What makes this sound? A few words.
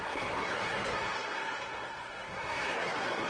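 ocean waves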